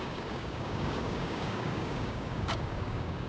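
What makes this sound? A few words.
ocean waves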